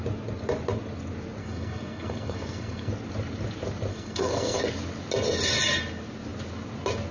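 Long metal spoon stirring sliced onions in hot oil in an aluminium pot, scraping the bottom in two stretches around the middle and clinking against the pot a few times, with the onions starting to fry.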